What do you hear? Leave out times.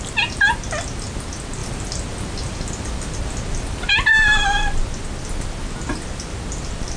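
Kitten meowing.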